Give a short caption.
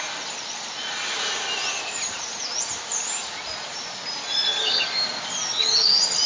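Red-whiskered bulbuls calling and singing in short whistled phrases that rise and fall, one after another.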